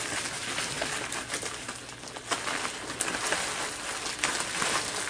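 Plastic bubble wrap crinkling and rustling as it is handled, a light continuous crackle of small ticks.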